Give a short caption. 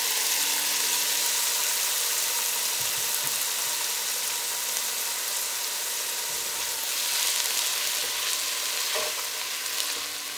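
Chopped red onion dropped into hot vegetable oil in a nonstick pot, sizzling as it starts to fry.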